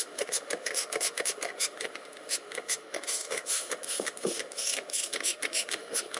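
Hand trigger spray bottle squirting lubricant onto a rubber window seal: a quick run of short hissing sprays, several a second.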